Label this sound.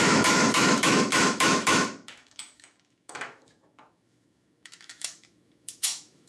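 blank pistol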